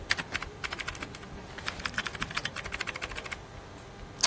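Laptop keyboard keys being tapped: a quick run of light clicks, then a single louder keystroke near the end.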